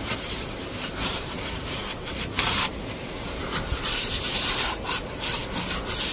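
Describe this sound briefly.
Rubbing and scuffing from a gloved hand working around the gearbox drain plug.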